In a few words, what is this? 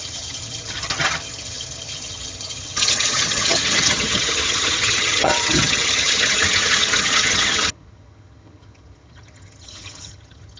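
water tap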